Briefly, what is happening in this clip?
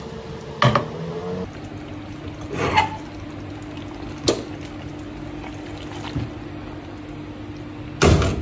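Food frying in a pan while a spoon stirs it, clicking against the pan many times, with a few louder knocks.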